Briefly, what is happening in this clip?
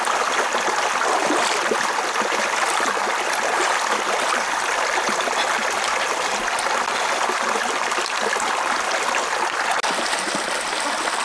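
Shallow stream running and trickling over rocks in a steady rush, with a few faint clicks scattered through it.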